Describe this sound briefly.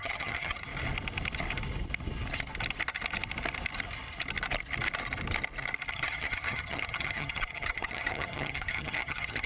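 Mountain bike riding fast down a rocky, loose downhill trail: a continuous clatter and rattle of the bike and its tyres over stones and ruts. It is heard close up through a GoPro HD Hero's housing.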